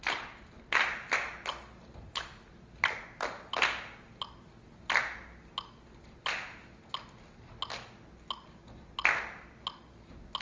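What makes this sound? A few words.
claps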